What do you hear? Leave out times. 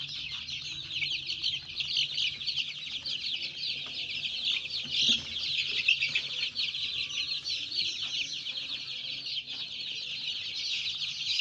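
A brood of 17-day-old Joper chicks (ayam kampung super) peeping all together in a dense, continuous chorus of high, rapid cheeps, with a faint steady low hum underneath.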